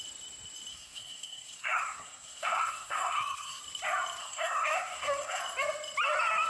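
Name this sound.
beagle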